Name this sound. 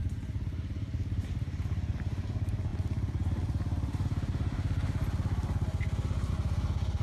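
motorcycle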